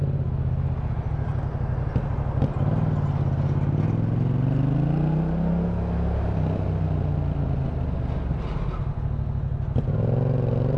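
Yamaha MT-07's 689 cc parallel-twin engine through an Akrapovic titanium exhaust, riding at low speed. The revs climb and drop back twice, about three and a half seconds in and again about nine and a half seconds in.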